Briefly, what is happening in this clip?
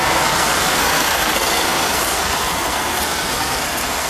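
Road traffic on a city street.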